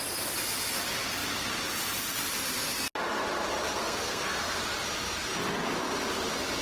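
Machinery running steadily: an even rushing noise with a thin high-pitched whine. It drops out for an instant about three seconds in.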